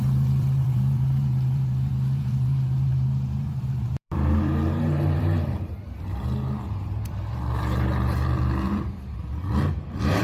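Monster truck engines: a steady, loud idle, then after a brief dropout about three and a half seconds in, a monster truck's engine revving up and down as it drives on the dirt, with the sharpest rises near the end.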